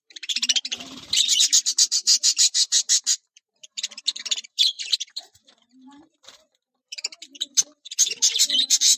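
A flock of budgerigars chattering, a fast scratchy warble that comes in three stretches with short pauses between.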